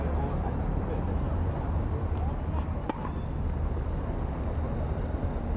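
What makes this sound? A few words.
tennis ball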